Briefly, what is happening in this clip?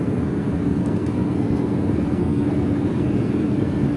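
Hino RK coach's engine and road noise heard from inside the cabin at speed, a steady drone with the engine note slowly rising as it keeps accelerating.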